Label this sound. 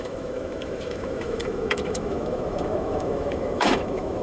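car door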